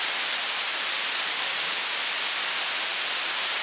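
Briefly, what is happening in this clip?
Steady rush of flowing water, even and unbroken, with faint voices now and then.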